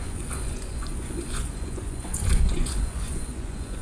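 Close-miked chewing of a mouthful of fish and rice: soft wet smacks and small clicks, with a louder cluster a little over two seconds in.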